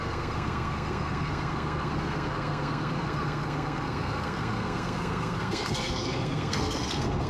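Engine of a small tractor-type log-handling machine running steadily at a constant pitch, with a rougher, hissier layer joining about five and a half seconds in.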